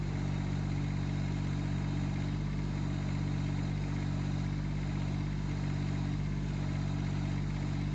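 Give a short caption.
Massey Ferguson GC1710's small three-cylinder diesel engine running steadily while it drives the backhoe hydraulics digging out a tree stump.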